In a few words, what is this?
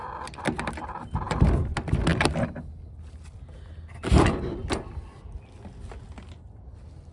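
running water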